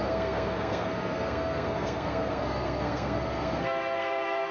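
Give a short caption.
EMD diesel locomotives passing with engines running and wheels rolling on the rails. After a cut, a locomotive's multi-chime air horn sounds several long blasts; in one its pitch drops as the locomotive goes by.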